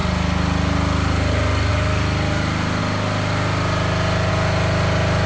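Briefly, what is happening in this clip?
Heavy-duty enclosed generator set of a mobile lighting tower, its engine running steadily under a four-lamp load.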